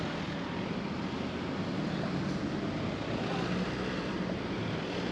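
Steady road traffic noise with a low, even engine hum.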